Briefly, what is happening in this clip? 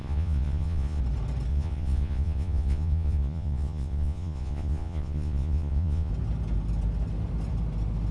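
Vehicle engine and road noise heard from inside the cabin while driving at a steady pace: a constant low hum that hardly changes.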